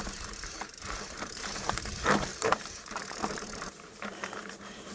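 Diamondback Mason Pro hardtail mountain bike rolling over a rocky dirt trail: the rear hub's freewheel ratchet clicking as it coasts, with rattles and knocks from the bike as the tyres hit rocks. Two louder knocks come about two and a half seconds in.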